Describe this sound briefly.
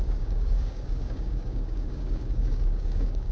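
Steady low road and tyre rumble from a BMW i4 M50 electric car driving along, with no engine note.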